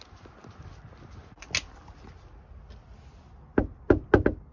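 A fist knocking on a panelled front door: five quick raps about three and a half seconds in, after faint footsteps on pavement.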